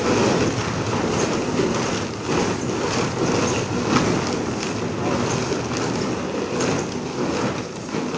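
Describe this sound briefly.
Groundnut (peanut) seeds tumbling and rattling inside a plastic sack sheet as it is shaken by its corners, with the plastic rustling, which mixes the freshly sprayed seed-treatment solution through the seed.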